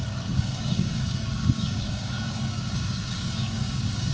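New Holland combine harvester running steadily while harvesting grain, a constant engine drone with the noise of its working machinery.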